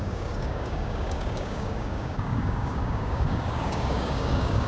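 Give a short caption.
Road traffic passing on a nearby road.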